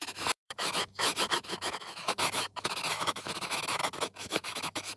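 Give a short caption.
Graphite pencil scratching and hatching on drawing paper, sped up into a fast run of scratchy strokes, broken by a few abrupt cuts.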